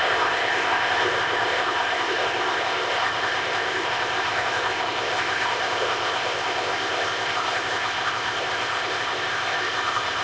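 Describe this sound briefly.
Metal lathe running steadily while a carbide tool turns a steel drill chuck arbour; a constant machine hum and whine with the cutting noise on top.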